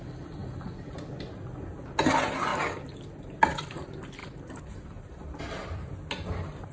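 Cooking sounds from a nonstick pot: a metal spatula stirring and knocking through thick chicken masala, with a couple of sharp clacks on the pan. Then dripping, par-cooked basmati rice is dropped in from a wire strainer, with a short wet splash. The sounds come as two brief noisy bursts, each with a sharp click.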